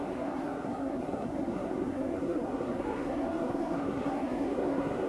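Diesel engine of an approaching vehicle running steadily, a droning hum with one held tone, growing slowly louder as it comes closer.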